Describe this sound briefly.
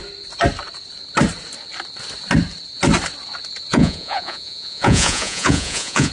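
Machete chopping into a green bamboo pole.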